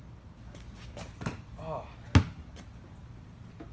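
Basketball being handled while it is spun on a fingertip: a few light taps, then one sharp, loud thump a little past the middle. A short vocal sound comes just before the thump.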